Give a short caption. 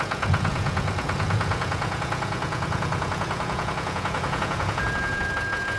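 Tractor engine running steadily with a rapid knocking chug.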